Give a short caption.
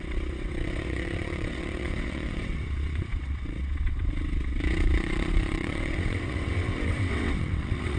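Dirt bike engine running while riding a rocky gravel trail, its revs rising and falling with the throttle, over the clatter and scrape of the bike going over loose stones.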